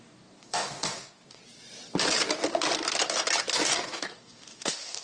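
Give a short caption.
Plastic toy food pieces being handled and set down on a woven placemat: scattered clicks and taps, with a few longer stretches of scraping and rubbing.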